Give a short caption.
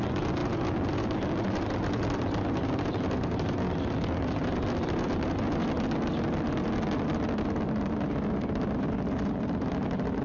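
Space Shuttle launch roar from its solid rocket boosters and main engines during ascent: a loud, steady rumbling noise, heaviest in the low end.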